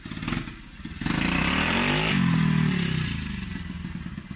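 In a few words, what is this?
pit bike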